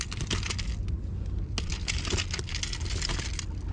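Sea surf washing over shoreline rocks in hissing surges a second or two long, over a steady low rumble.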